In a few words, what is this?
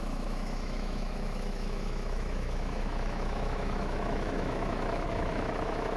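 truck engine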